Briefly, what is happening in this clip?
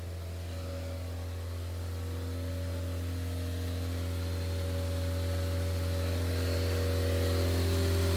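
Viking 130 four-cylinder aircraft engine idling steadily just after its first start, being let warm up to temperature.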